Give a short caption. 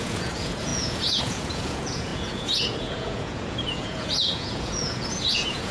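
Wild birds calling and chirping in short, high notes, scattered irregularly throughout.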